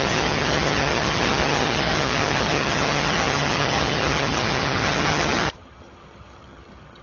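Loud steady rushing of a muddy flash-flood torrent pouring down a street and carrying cars along. After about five and a half seconds it cuts off suddenly to a much quieter steady noise.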